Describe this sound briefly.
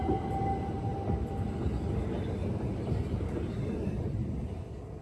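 Southern Class 377 Electrostar electric train running out past the platform: a heavy wheel-and-track rumble with a whine that rises slightly in pitch as the train gathers speed.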